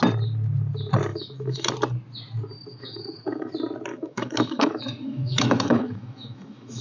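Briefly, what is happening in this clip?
Small kitchen knife slicing a bitter gourd into pieces on a plate: about a dozen irregular sharp clicks as the blade cuts through and taps down.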